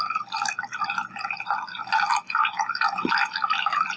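Thin stream of water poured from a jug into a partly filled glass measuring cup, trickling and splashing unevenly into the water.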